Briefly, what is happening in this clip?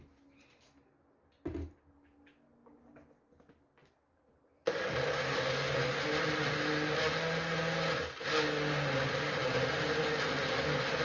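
Small countertop blender running on a jug of fruit and juice.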